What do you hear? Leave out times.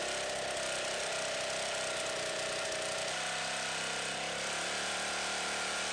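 Log splitter's small gas engine: a few brief sounds.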